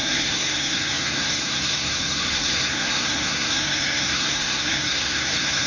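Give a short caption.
P-51 Mustang's Merlin V-12 engine running steadily in flight, heard from inside the cockpit together with propeller and wind noise, with a constant drone.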